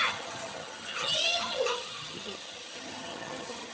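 Children's high-pitched shouts at play, one right at the start and another about one and a half seconds in, over a low background of room noise.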